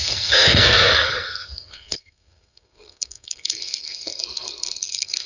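Rustling and crunching of snow and dry twigs as sticks are handled, with one sharp crack about two seconds in and faint scattered crackles after a short pause.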